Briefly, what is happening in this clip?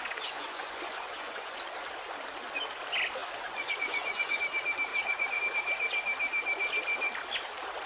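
Small songbirds chirping.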